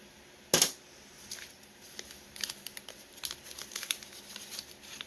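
A single sharp knock about a second in, then irregular crinkling and crackling of brown wrapping paper as a string-tied paper packet of rifle cartridges is handled.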